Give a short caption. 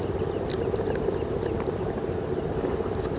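A steady low hum.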